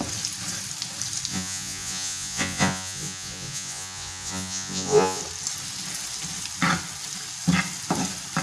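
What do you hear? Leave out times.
Beaten egg and potato fries sizzling in oil in a non-stick frying pan, with a steady hiss, while a metal spatula stirs and scrapes them, giving frequent sharp clicks and taps against the pan.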